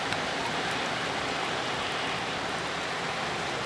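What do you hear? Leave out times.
Steady rain falling during a thunderstorm, an even hiss.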